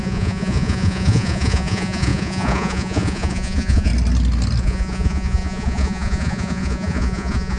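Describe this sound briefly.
Steady low engine rumble of street traffic, heard from inside a slowly moving car.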